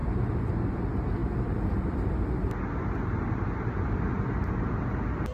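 Airliner cabin noise: the steady, low rumble of the jet engines and rushing air heard inside the passenger cabin.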